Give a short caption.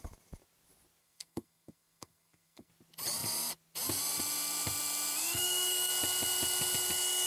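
Compact cordless screwdriver's motor whining as it backs screws out of the Bimini top mounts on the boat rail. The first run rises in pitch in a few steps as the trigger is squeezed harder, stops briefly.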